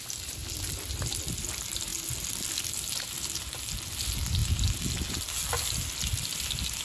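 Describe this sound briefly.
Bombil (Bombay duck) fish sizzling steadily as it fries in oil on a grill pan over a wood fire.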